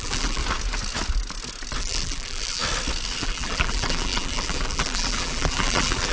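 Privateer 161 enduro mountain bike descending a rough, damp trail at speed: tyres rolling over dirt and rocks, with frequent sharp knocks and rattles from the bike over bumps and a steady low rumble underneath.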